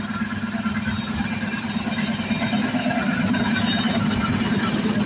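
ED2T electric multiple unit running past: a steady hum and rumble that grows louder about two seconds in as the cars go by.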